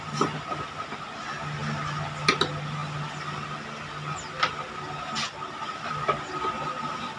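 Light clicks of a light bulb being handled and twisted into a plastic lamp holder, then a few more scattered clicks, over a steady low hum with a faint high-pitched tone.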